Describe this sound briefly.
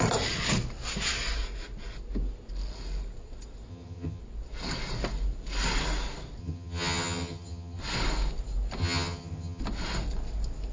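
Hand work at a small metal lathe while fitting a joint pin into a pool cue's joint insert.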